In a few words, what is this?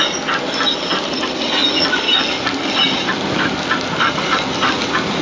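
model train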